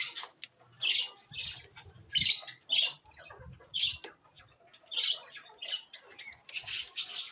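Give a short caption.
A busy chatter of short, high zebra finch calls, with three low thumps.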